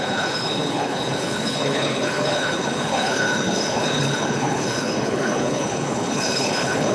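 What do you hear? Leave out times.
MBTA Red Line subway train running into the station, its steel wheels squealing on the rails in high, thin tones that come and go over a steady rumble.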